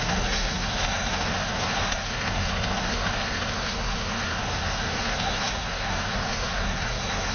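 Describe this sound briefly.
John Deere 3650 tractor's diesel engine running steadily while it drives a timber crane loading logs, with a few knocks over it.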